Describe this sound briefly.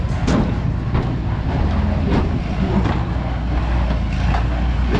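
Concrete mixer's engine running steadily with a low drone, with scattered knocks and clicks over it.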